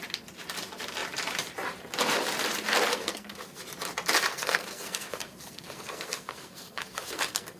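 Crinkling and rustling of a DuPont Tychem respirator hood's stiff coated fabric as it is handled and bunched, in irregular bursts that are loudest a couple of seconds in.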